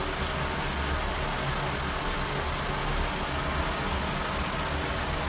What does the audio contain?
Foley, Street, Ventilation, Hum 02
Ambience, Background, Foley, Hum, Recording, Street, Vent